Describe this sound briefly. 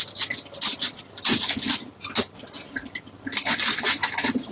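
Plastic bag of shredded pizza cheese crinkling in short, scattered rustles as the cheese is shaken out and sprinkled by hand over stuffed shiitake caps.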